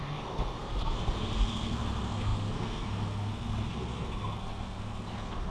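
Low steady hum of a vehicle running, setting in about one and a half seconds in.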